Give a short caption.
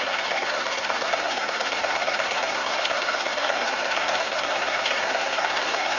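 Engine of a small narrow-gauge diesel locomotive running and growing steadily louder as the locomotive approaches.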